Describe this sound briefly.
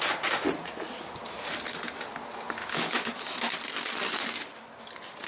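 Plastic bag around a compressed bale of pine wood shavings crinkling and rustling in irregular bursts as it is handled and pulled off the block.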